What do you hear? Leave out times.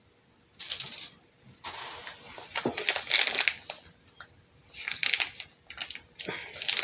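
Plastic piping bag crinkling in irregular bursts as it is twisted and squeezed in the hands, with a short quiet pause early on.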